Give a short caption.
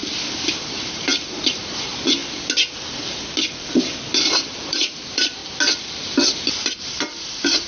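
Slotted metal spatula scraping and clinking against an iron kadai as diced carrots and onions are stir-fried, with a faint sizzle of the oil underneath.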